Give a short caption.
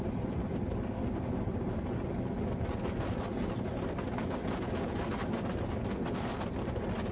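Class 421 slam-door electric multiple unit running at speed, heard from an open window: a steady rumble of wheels on rail.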